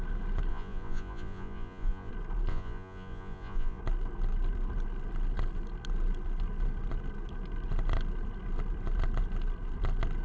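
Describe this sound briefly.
Steady low rumble of wind and road vibration picked up by a bicycle-mounted action camera inside its waterproof case while riding a wet cycle lane, with frequent small knocks from bumps in the path.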